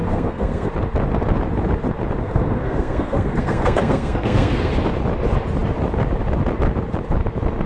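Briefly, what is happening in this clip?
Running noise of a moving passenger train heard from an open window of the coach: a steady, loud rumble of wheels rolling on the rails, with wind blowing across the microphone.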